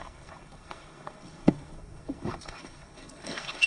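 Hollow knocks of rod, net and paddle against a plastic sit-on-top kayak as a hooked small bass is brought alongside, the loudest about one and a half seconds in. A short rush of water splashing comes near the end.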